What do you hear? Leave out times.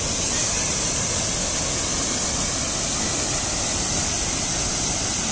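Large waterfall in full flood, a steady rush of falling water.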